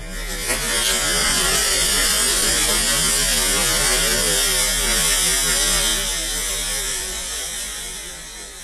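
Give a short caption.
Fuse coated with pyrotechnic prime burning and throwing sparks, with a steady hiss.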